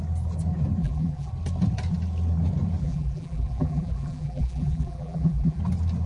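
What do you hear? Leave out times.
A boat's outboard motor running steadily, with scattered short clicks and splashes from a fish being fought at the stern.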